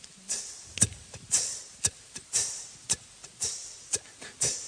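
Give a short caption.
Fairly quiet steady beat made by an a cappella group.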